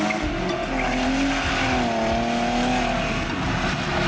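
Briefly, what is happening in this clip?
BMW E36 rally car's engine revving under hard driving.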